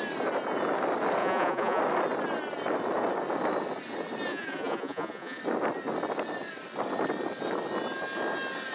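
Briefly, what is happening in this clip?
Small engine of a control-line stunt model airplane running steadily as the model flies round its lines through aerobatic loops, its pitch sweeping up and down again and again as the plane passes and changes direction.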